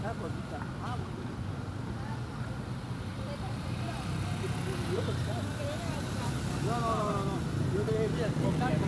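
Street traffic with a steady low engine hum, growing a little louder in the second half, and faint voices talking in the background.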